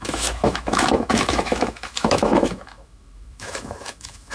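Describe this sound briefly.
Hands picking plastic-sleeved memo pads and paper note cards out of plastic shelf baskets and into a clear plastic tub.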